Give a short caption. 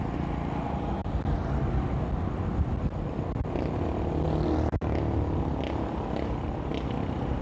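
Steady road traffic heard from a moving bicycle: motorcycle and car engines running along the road under a continuous rush of wind on the microphone.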